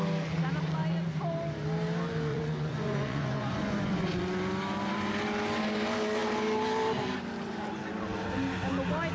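Saloon race car engines running on a dirt speedway oval, a continuous drone whose pitch rises and falls slowly as the cars lap.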